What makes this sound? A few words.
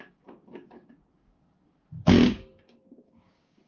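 air hammer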